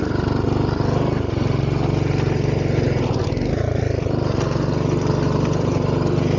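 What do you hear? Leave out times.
Engine of a Grillo walk-behind tractor running steadily under load while its rear rotary tiller churns through garden soil.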